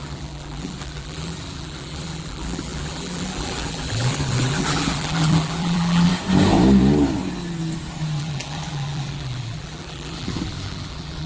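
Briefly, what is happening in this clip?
Suzuki Jimny's engine revving hard as the 4x4 works through deep mud: a short burst of revs that falls away.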